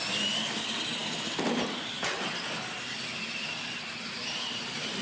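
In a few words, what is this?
RC truck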